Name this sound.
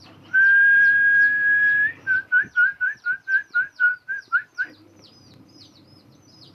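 rooster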